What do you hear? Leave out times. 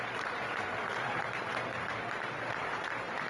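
A large audience applauding steadily, with many separate sharp hand claps standing out from the wash of clapping.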